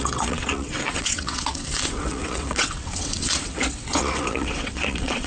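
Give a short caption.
Close-miked eating: a person chewing a mouthful of food, with many small sharp mouth clicks and wet chewing noises following one another quickly.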